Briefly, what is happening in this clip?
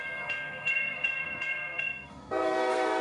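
A lone EMD GP40-3 locomotive running light sounds its air horn in the grade-crossing pattern: two long blasts, a short one, a long one and a last short one, with its diesel engine running beneath.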